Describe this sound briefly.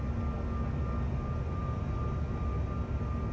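Steady jet cabin noise of a CRJ-1000 in motion: the rumble of its rear-mounted General Electric CF34 turbofans and airflow, with a constant engine whine over it. Even and unchanging, with no thrust changes or thumps.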